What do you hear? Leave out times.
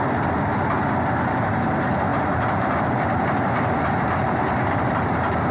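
Swaraj combine harvester's engine and threshing machinery running steadily and loud, heard close up while it cuts ripe rice.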